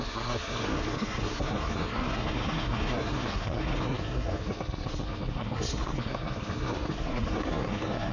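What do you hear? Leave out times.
Four-axle tipper truck driving along, heard with the microphone held outside the cab window: heavy wind rush on the microphone mixed with truck running and road noise.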